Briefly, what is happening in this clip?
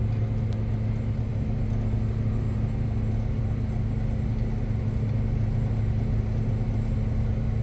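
John Deere 9300 tractor's six-cylinder diesel engine running steadily under load while pulling a mulch ripper through field stubble, heard from inside the cab as a constant low drone.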